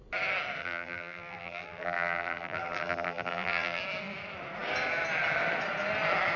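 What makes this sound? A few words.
goat, cat, sheep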